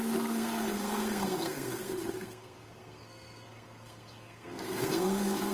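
Homemade potter's wheel's electric scooter motor and chain drive running with a steady whine. About half a second in it winds down, its pitch falling, to a stop with only a faint hum left. About four and a half seconds in it speeds back up under the foot pedal, the whine rising in pitch again.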